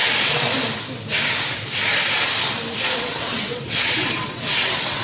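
Hissing, rushing noise that swells and fades in uneven surges, roughly one a second, over a faint low rumble.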